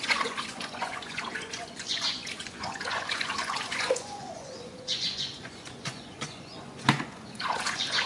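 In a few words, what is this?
water splashing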